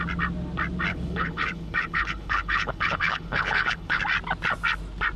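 A group of white domestic ducks quacking in a rapid string of short calls that grows busier and louder from about one and a half seconds in.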